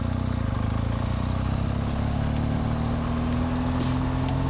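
Motorcycle engine pulling away from a standstill in low gear, its note rising gently as the bike gathers speed, with a few short sharp clicks over it.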